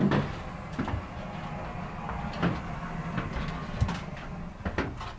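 Scattered knocks and clicks of footsteps and movement inside a submarine's metal compartment, over a faint steady low hum.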